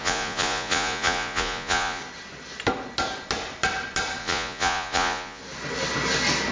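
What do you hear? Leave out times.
Mechanical power hammer driven by a three-phase electric motor, drawing out a hot steel bar.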